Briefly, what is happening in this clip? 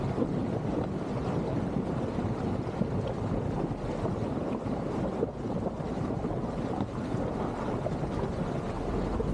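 Shallow river water splashing and rushing around an SUV's tyres as it fords a rocky riverbed, with wind on the microphone.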